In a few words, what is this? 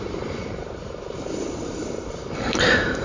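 room tone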